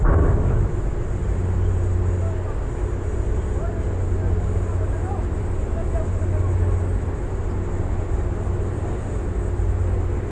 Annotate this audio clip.
Soundscapes > Urban
250823 101954 PH Harbour from a hill
Harbour from a hill. (Take 2) I made this recording in the morning, from a hill located near the harbour of Calapan city (Oriental Mindoro, Philippines). One can hear the hum of the harbour, with machines and distant voices, as well as cicadas and insects, birds, and some wind at times. Recorded in August 2025 with a Zoom H5studio (built-in XY microphones). Fade in/out applied in Audacity.
cicadas, harbour, ambience, pier, port, day, ship, Calapan-city, hum, crickets, Philippines, atmosphere, urban, breeze, soundscape, machines, birds, voices, engines, machine, industrial, engine, distant, field-recording, insects